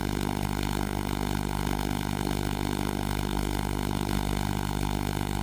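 Steady electrical hum with hiss, unchanging, with no sound of the game itself.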